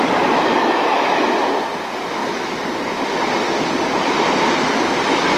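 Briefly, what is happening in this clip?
Class 47 diesel-electric locomotive passing at speed with a train of coaches.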